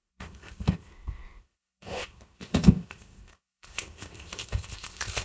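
Plastic wrapping on trading card packaging crinkling and tearing as hands pull it open, a dense crackle from about four seconds in, after a few scattered handling noises.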